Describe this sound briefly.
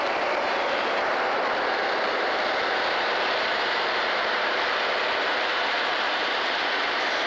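Peterson Pacific horizontal grinder running under load: a loud, steady mechanical noise of its engine and grinding mill, with ground wood pouring off the discharge conveyor.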